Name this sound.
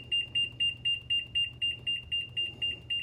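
oven beep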